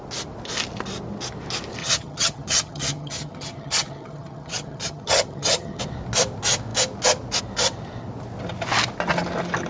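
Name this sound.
brake caliper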